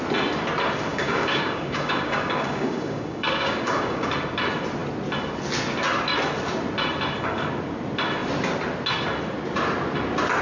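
Irregular clicks and short ticking runs from a road bike as it rocks back and forth in a track stand on a concrete floor. A low rumble builds near the end.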